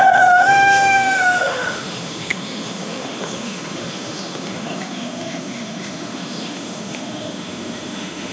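A rooster crowing: one long call that drops in pitch as it ends, about two seconds in. After it, a faint steady outdoor background with a thin high tone.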